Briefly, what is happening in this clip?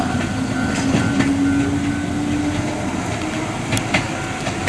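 Ohmi Railway 100-series electric train rolling slowly over the points into a siding: a low running rumble with irregular clicks of the wheels over the rail joints and points, slowly fading as it pulls away.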